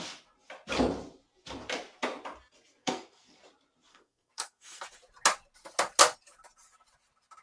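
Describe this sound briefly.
Plastic and metal handling noises of an LG 42LN540V LED TV being taken apart with a flat-head screwdriver and by hand. Scrapes and knocks.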